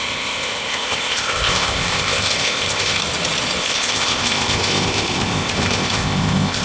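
Graham Farish N gauge Class 31 model locomotive running past with its coaches: a low steady motor hum that grows a little louder about one and a half seconds in, with many irregular small clicks from the wheels on the track.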